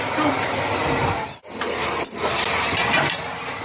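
Metal lathe turning a cast iron truck brake drum, running with a steady noise and a thin high whine. The sound breaks off about one and a half seconds in, then comes scraping with several sharp metallic clicks as a hand-held steel rod works against the spinning drum.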